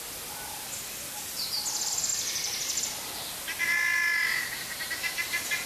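Birds calling in the dawn quiet. A high, rapid trill comes about two seconds in, then a louder call with several tones around four seconds in, then a quick run of short repeated notes near the end.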